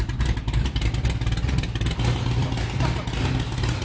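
Carbureted engine of a pro street Oldsmobile Starfire idling steadily, a loud low rumble close by.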